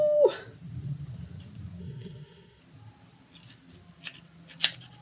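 A woman's drawn-out "ooh", rising and then held on one note for under a second. Faint handling of a small lipstick box follows, with one sharp click about four and a half seconds in.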